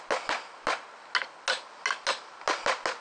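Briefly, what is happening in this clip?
Drumsticks striking a hard surface in a fast drum pattern.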